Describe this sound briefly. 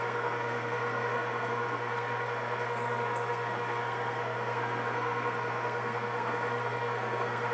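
A 13x40 metal lathe running steadily under power with a constant whine, while a boring bar cuts a bevel into the inside edge of a bushing sleeve.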